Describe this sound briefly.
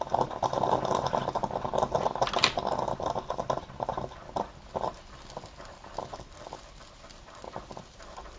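Breville ESP4 espresso machine.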